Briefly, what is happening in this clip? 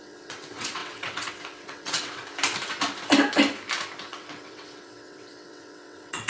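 A spoon clinking and scraping in irregular bursts as cocoa powder is spooned from its container into a saucepan. Under it runs a steady low hum.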